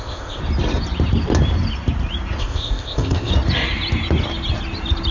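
Dog licking a glass door: about four soft knocks of its tongue and muzzle against the pane, with faint high chirps throughout.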